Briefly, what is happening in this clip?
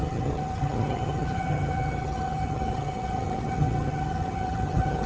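Steady high-pitched electrical hum from an Eizan Electric Railway 700 series railcar standing at the platform, over a low rumble of road traffic.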